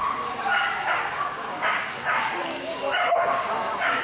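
A dog barking and yipping in short, separate calls, about five in all, the sharpest and loudest a little past three seconds in.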